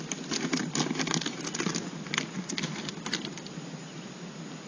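Soft plastic worms and their plastic packaging being handled: a flurry of small irregular clicks and crinkles that thins out after about three seconds.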